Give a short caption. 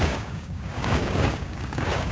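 Wind buffeting the microphone, a rushing hiss that swells and fades in several surges over a steady low rumble.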